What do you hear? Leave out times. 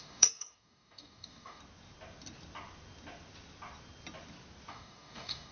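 Sharp metal-on-metal strikes of a center punch marking hole centres on a metal flange.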